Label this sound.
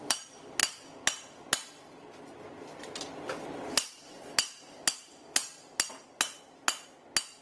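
hammer on anvil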